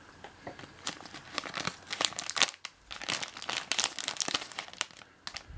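Thin plastic bread wrapper crinkling as hands handle the Lunch Pack bag, in crackly bursts from about half a second in until about four and a half seconds in, with a brief pause near the middle.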